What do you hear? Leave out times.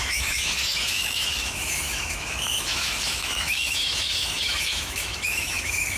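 A colony of grey-headed flying foxes calling: a constant chatter of high screeches and chirps from the roosting bats.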